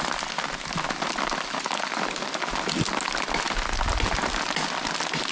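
Rain pattering steadily on a tarp and the leaf litter, with scattered sharp clicks and snaps of dry twigs being handled.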